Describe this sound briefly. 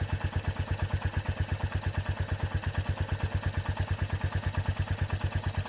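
Royal Enfield Meteor 350's single-cylinder exhaust idling with a steady, even beat.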